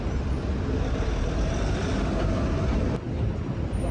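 Street traffic noise with a vehicle engine running close by, its tone rising slightly mid-way, and a brief drop in the sound about three seconds in.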